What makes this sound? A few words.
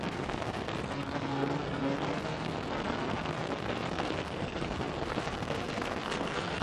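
race car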